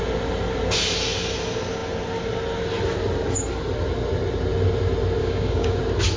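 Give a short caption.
Interior noise of a Long Island Rail Road M7 electric railcar running, heard from inside its restroom: a steady low rumble with a constant hum.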